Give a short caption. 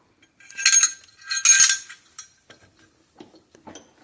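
Metal gun parts clinking and tapping as an AR-15 barrel is set up in a bench vise.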